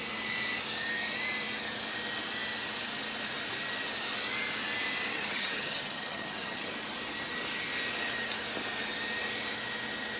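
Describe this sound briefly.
Small Silverlit remote-control toy helicopter in flight: a steady high whine from its electric motor over the hiss of the rotor, the pitch wavering slightly a few times.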